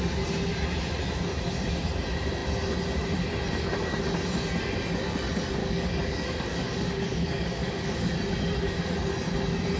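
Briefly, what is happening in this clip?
A freight train of tank cars rolls past at speed: a steady rumble and clatter of steel wheels on the rails. A faint steady whine runs over it.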